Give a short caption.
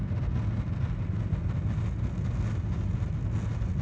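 Jet airliner's turbofan engines at takeoff power during the takeoff roll, heard from inside the cabin as a loud, steady low rumble.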